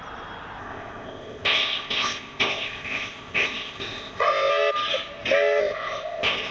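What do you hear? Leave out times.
W class Garratt steam locomotive W934 working slowly.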